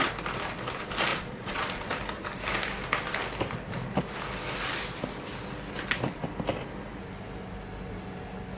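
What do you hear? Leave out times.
Plastic instant-noodle packet crinkling and rustling as hands tear it open and tip out the dry noodle block.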